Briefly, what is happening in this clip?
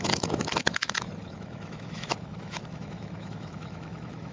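Hard plastic toys cracking and snapping under a slowly rolling car tyre.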